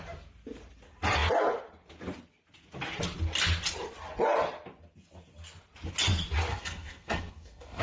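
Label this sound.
dog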